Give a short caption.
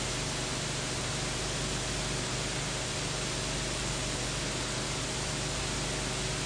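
Steady hiss with a faint low hum and nothing else: the background noise of a silent soundtrack on an old film transfer.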